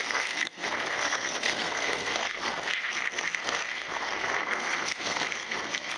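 Steady hiss of rain and rushing air on a camera mounted on a moving motorcycle, with tyres spraying through water on a wet road. The noise drops out briefly about half a second in.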